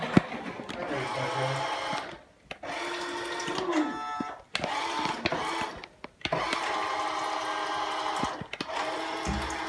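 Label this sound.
RC car motor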